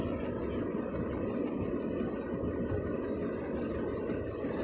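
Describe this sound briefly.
Combine harvester with a sunflower header running as it harvests sunflowers, a steady engine and machinery drone.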